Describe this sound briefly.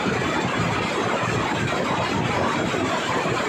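Kymco Xciting 400i maxi-scooter at full throttle near its top speed: a steady rush of wind over the microphone, with the single-cylinder engine running under it.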